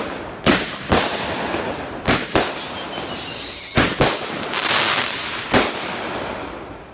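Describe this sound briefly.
Aerial fireworks going off: about ten sharp bangs at irregular spacing, some in quick pairs.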